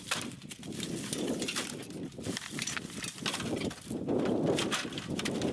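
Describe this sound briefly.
Dry brush and branches crackling and snapping under boots as a man stomps on a load piled in a pickup truck bed to compact it, in repeated surges.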